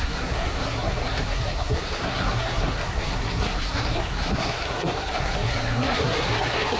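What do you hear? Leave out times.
Water lapping and rippling along the hull of an Old Town canoe, with steady wind rumble on the microphone. A few low, short knocks break through.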